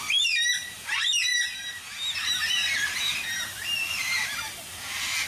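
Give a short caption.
A group of Carnaby's black-cockatoos calling over and over.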